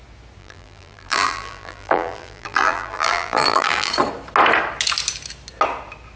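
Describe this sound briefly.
Sharp metallic clanks and knocks from a claw hammer and locking pliers (Vise-Grip) being handled and worked against pallet wood and nails.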